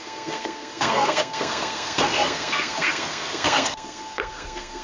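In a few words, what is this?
wooden boards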